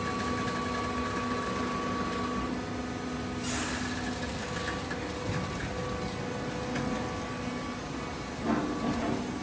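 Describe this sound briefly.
Horizontal automatic hydraulic baler running: a steady machine hum and whine from its motors and hydraulic power pack.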